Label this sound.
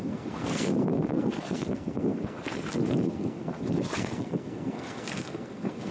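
footsteps in water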